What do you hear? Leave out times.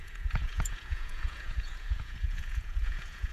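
Wind buffeting the microphone over the rumble and jolts of a rigid 1990 Peugeot Hurricane mountain bike riding over road shoulder and concrete path, as a dense low rumble full of irregular thumps.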